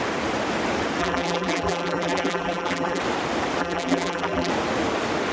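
Fast-flowing floodwater rushing in a steady torrent.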